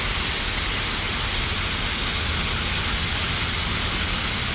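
Steady, featureless hiss of background noise, with no distinct event.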